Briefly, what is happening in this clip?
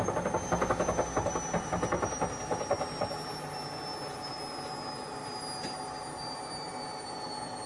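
Whirlpool front-loading washing machine spinning: a loud drum rumble with a high motor whine.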